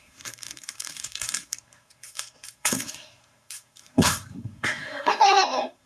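Clothes hangers rattling and clattering together as a small child handles a bunch of them, with two louder clacks partway through. Near the end comes a short, high wavering vocal sound from the child.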